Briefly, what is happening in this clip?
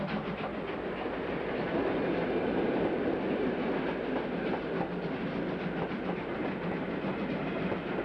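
Steam-hauled passenger train passing close by.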